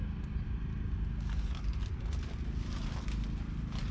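Footsteps crunching on dry straw stubble, a run of irregular crackles from about one and a half seconds in, over a steady low engine hum.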